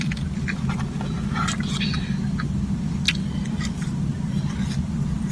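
A person chewing a mouthful of bacon cheeseburger close to the microphone, with many short, sharp mouth clicks scattered through, over a steady low hum.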